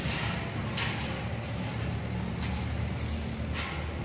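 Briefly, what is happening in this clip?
A steady low rumble of background noise, with short hissing and rustling sounds at uneven intervals.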